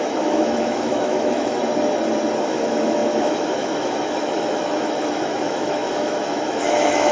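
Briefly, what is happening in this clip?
Steady drone of a ferry's machinery heard from inside the ship, a hum of several steady tones over a noise haze.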